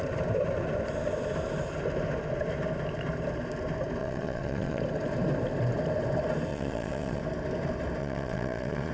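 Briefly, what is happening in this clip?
Underwater sound heard through an action camera's waterproof housing: a steady, muffled low rumble and hiss.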